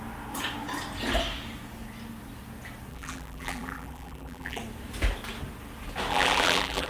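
Distilled water poured from a plastic jug into a PC water-cooling loop's tubing, trickling and splashing, with a few short knocks of plastic being handled and a louder rush of noise for about a second near the end.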